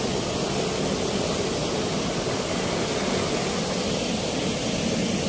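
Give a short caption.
Steady rush of churning water pouring through a weir's sluice gate.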